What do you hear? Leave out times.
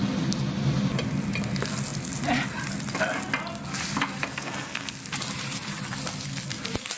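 Chive pancake batter sizzling in oil in a square nonstick frying pan over a gas burner, with a few light clicks and scrapes of a spatula against the pan. A steady low hum runs underneath.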